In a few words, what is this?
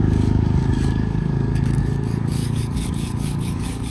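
road marking machine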